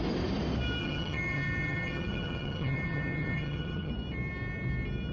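Two-tone emergency-vehicle siren alternating steadily between a high and a low pitch, coming in about half a second in over the noise of traffic.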